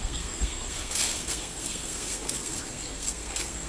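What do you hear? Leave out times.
Thin branches and leaves rustling and clicking as a young monkey climbs through a tree, over a steady low outdoor rumble.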